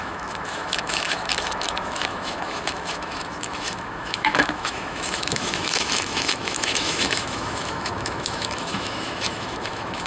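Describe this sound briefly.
Paper parts packet being torn open and crinkled by hand.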